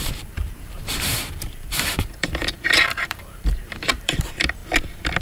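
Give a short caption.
Handling noise: irregular knocks, taps and rustles as the recording device and bedding are moved about.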